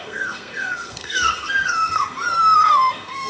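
A four-week-old Labrador puppy whining: a run of short cries that each fall in pitch, coming one after another and growing longer and louder, loudest about two and a half seconds in.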